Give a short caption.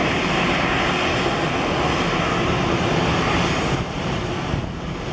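Jet engines of an Airbus A320-family airliner running as it taxis close by: a loud, steady rushing roar.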